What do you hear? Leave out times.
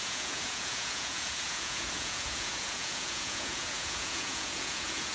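Peterhof's Grand Cascade fountains running: the tall Samson jet and the surrounding jets and cascades splashing into the pool in a steady, even rush of falling water.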